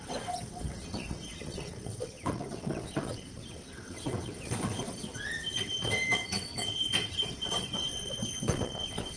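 Birds clucking and calling around the monastery, with scattered knocks. In the second half come several high, sustained bell-like ringing tones, each holding for a second or more.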